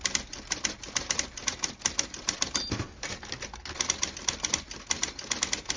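Typewriter keys clacking in a quick, uneven run, with a short high ding about halfway through. The typing stops abruptly near the end.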